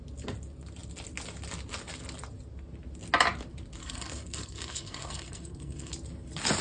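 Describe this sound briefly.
Plastic cling film crinkling and rustling in several bursts as it is handled and unwrapped from a boiled egg.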